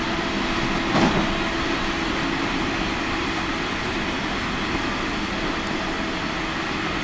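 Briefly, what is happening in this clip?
JR Central 313 series 5000-subseries electric train running at speed, heard from on board.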